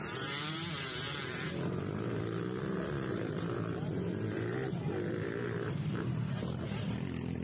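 Racing dirt bike engines revving, their pitch rising and falling over and over as the throttles open and close.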